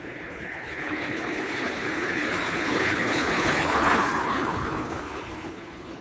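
Class 37 English Electric diesel locomotive hauling a rail head treatment train, approaching and passing. The rumble grows louder to a peak about four seconds in, with a change in pitch as it goes by, then fades.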